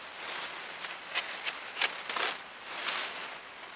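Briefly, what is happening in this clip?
Stainless-steel knife blade shaving and whittling a wooden stick: a long, irregular run of short scraping cuts, some strokes much louder than others.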